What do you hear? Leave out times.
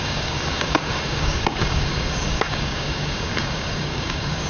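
A curved sickle-like knife chopping into the tough husks of palmyra fruits.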